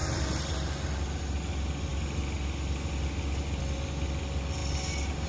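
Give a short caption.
John Deere 1026R compact tractor's three-cylinder diesel engine running steadily while it works the front loader on a snow pile.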